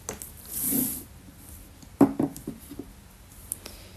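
A tarot deck and a small perfume bottle being set down on a wooden tabletop: a soft sliding rub about a second in, then a few light knocks a little after two seconds.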